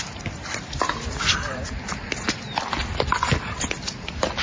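Pickleball rally: paddles striking a plastic pickleball and the ball bouncing on the hard court, about five sharp, hollow pops at uneven gaps, the loudest a little past three seconds in.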